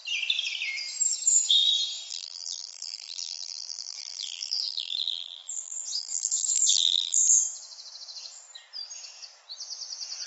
Soundscapes > Nature
A recording from Hopwas woods. edited using RX11.